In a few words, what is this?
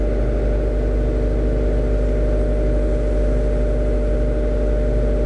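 excavator engine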